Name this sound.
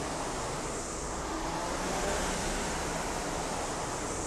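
rowing machine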